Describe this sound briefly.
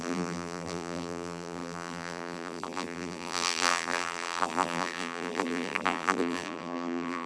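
Electric bike rolling slowly over gravel and leaf litter.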